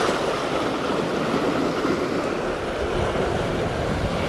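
Sea surf washing against shoreline rocks, a steady rushing noise, with wind on the microphone.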